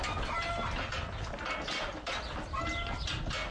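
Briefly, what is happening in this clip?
Chickens clucking: short pitched calls, a couple of them drawn out, over scattered knocks and a low rumble.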